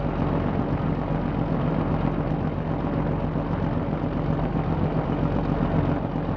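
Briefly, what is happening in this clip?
A boat's diesel engine running steadily: a low, even hum that stays at one pitch, with no rise or fall as the cargo ship passes close by.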